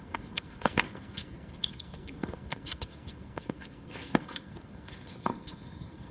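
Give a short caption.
A tennis rally on a hard court: the ball struck by racket strings, with the loudest crack.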